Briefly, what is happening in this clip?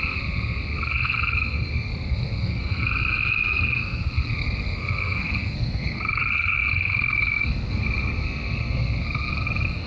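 A chorus of frogs calling.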